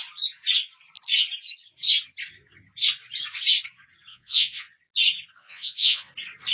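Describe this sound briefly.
Budgerigars chirping: a dense, nearly continuous run of short, rapid high-pitched chirps and calls.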